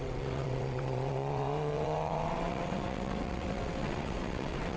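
2023 Suzuki GSX-R600 inline-four sportbike engine running under way at a steady cruise, its pitch rising gently for a couple of seconds as the throttle is opened slightly, then holding. Wind rushes over the microphone.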